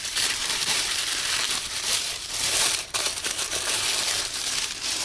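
Sheet of tissue paper crinkling and rustling steadily as hands lift and unfold it.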